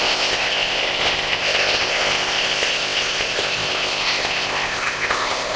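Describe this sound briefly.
Beef steak slices sizzling steadily as they fry and brown in a pot.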